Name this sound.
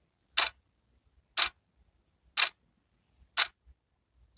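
clock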